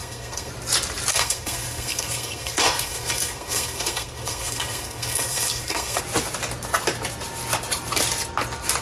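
Cardboard box being opened by hand: scattered rustles and small clicks as tape and flaps are pulled, with one sharp snap about two and a half seconds in.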